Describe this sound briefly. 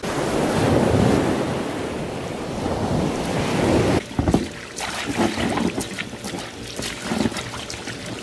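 Wind buffeting the microphone in gusts, over water splashing and sloshing in a swimming pool as children swim.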